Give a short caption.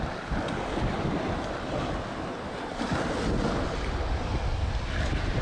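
Small surf washing up onto a sandy beach.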